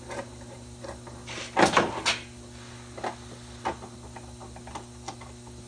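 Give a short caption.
Scattered light clicks and clinks of steel wire rope and wire rope clamps being handled and adjusted by hand.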